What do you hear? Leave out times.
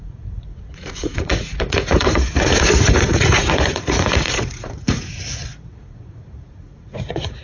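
Clear plastic bag crinkling and rustling as an electric pencil sharpener is pulled out of it by hand, in four bursts with short pauses between.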